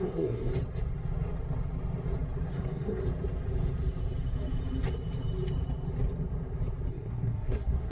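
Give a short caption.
Steady low rumble of wind buffeting the microphone and tyre noise while riding a Segway D40X electric kick scooter, with a few faint ticks.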